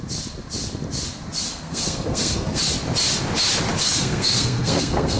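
Steam locomotive No. 461 chuffing past at low speed, its exhaust beating evenly at about two and a half beats a second over a low rumble, loudest about four seconds in as it goes by.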